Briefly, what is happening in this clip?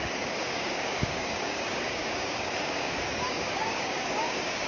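Fast river rapids rushing over rocks, a steady even rush of water.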